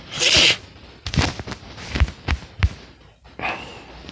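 A man breathing close to the microphone: a sharp breath or sniff about half a second in and a softer breath near the end, with a few sharp clicks in between.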